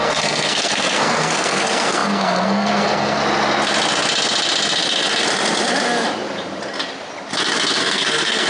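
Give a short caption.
1982 Mack R Model diesel truck engine running as the bare rolloff chassis pulls away and drives past.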